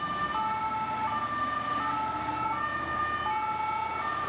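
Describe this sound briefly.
Two-tone German emergency sirens (Martinshorn) on fire engines, at least two sounding at once at different pitches so their alternating high-low notes overlap out of step.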